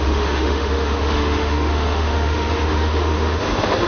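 Motorcycle engine running on the road, with a heavy low rumble that stops abruptly about three and a half seconds in.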